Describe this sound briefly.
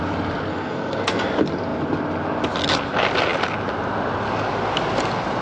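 Outdoor condenser fan of a ductless mini split heat pump running steadily while the compressor fails to start.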